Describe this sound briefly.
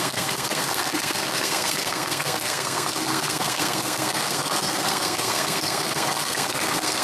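Bamboo-shoot and chicken curry boiling in a pan, a steady bubbling hiss, while it is stirred with a wooden spatula.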